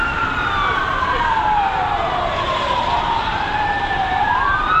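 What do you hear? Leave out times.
Several sirens wailing over one another, each rising and falling in pitch.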